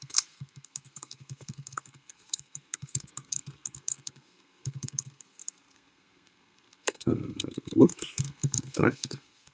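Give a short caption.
Computer keyboard typing.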